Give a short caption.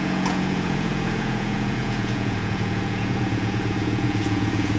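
Komatsu PC50UU mini excavator's diesel engine running under load as it crawls on its tracks onto a truck's trailer. Its pitch steps up and down as the controls are worked.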